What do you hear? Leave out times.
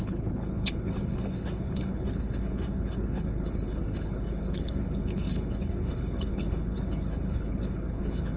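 A person chewing a mouthful of lettuce salad, with many small scattered clicks and crunches, over a steady low hum inside a car.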